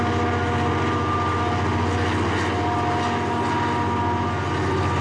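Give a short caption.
FEPASA diesel-electric freight locomotive running as it passes, a steady low engine drone with a steady whine above it.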